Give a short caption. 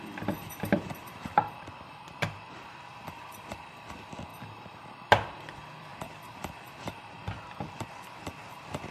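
Wooden rolling pin rolling dough on a wooden board: irregular knocks and taps of wood on wood.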